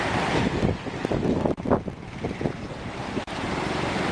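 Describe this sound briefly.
Street traffic noise on a rain-flooded road: cars running and tyres on the wet, water-covered surface, with a few knocks.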